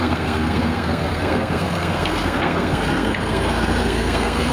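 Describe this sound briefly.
Diesel engines of a Kobelco excavator and a dump truck loaded with fill soil running.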